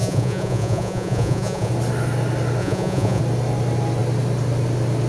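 A steady low background hum at an even level, like a room's air-conditioning or machinery, with no other distinct sound.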